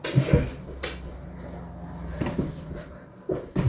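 Handling noise: about half a dozen soft knocks and bumps, unevenly spaced, as things are picked up and moved about at floor level, over a low hum in the first half.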